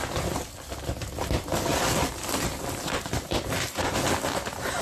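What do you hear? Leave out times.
Foil-lined insulated shopping bag crinkling and rustling as a cat shifts around inside it, with a few sharp bumps.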